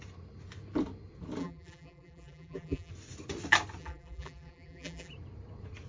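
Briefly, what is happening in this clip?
Scattered light knocks and clinks of kitchen things being handled at a counter, about half a dozen in all.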